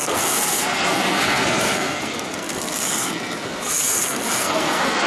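Close rustling and rubbing from handling near the microphone, over a steady rush of surf breaking on the beach. The rush swells and eases, with a few brief scratchy flares.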